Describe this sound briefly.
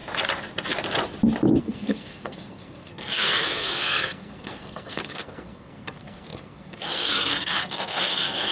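A hunting knife slicing through a sheet of paper in a paper-cut test of its edge's sharpness.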